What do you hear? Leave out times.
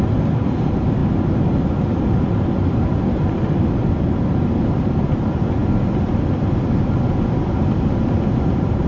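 Cabin noise of a Boeing 767-400 heard from a window seat over the wing through approach and landing rollout.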